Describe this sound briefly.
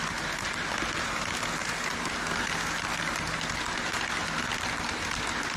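HO-scale model trains running on KATO Unitrack across a plastic truss bridge.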